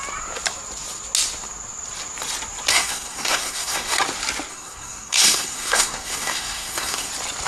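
Dry sticks and twigs snapping and cracking as they are broken and gathered by hand, irregular sharp cracks with the loudest about five seconds in. A steady high-pitched insect drone runs underneath.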